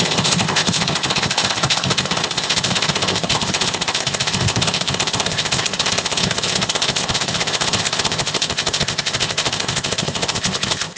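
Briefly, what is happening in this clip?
Antique treadle sewing machine running steadily and faintly as it stitches embroidery.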